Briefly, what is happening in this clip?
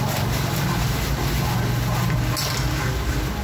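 Light metallic clinks and handling noise from a screwdriver and stainless screws being worked into a roof-rail end foot.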